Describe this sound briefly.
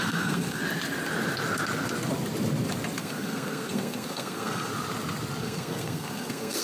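Rain falling steadily during a thunderstorm, with a low rumble underneath.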